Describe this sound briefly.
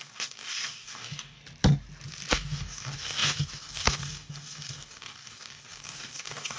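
A mailing envelope and its plastic-sleeved cards rustling and crinkling as the package is opened and handled.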